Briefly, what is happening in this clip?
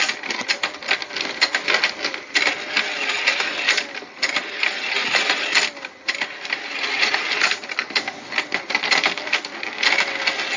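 Toy penguin escalator running: its plastic stair mechanism clatters in a fast, dense rattle of clicks as the toy penguins are carried up the steps, with a few brief pauses.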